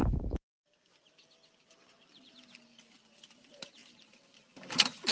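Loud low noise that cuts off abruptly about half a second in, then a few seconds of faint outdoor background, then loud high-pitched yelling or whooping voices near the end.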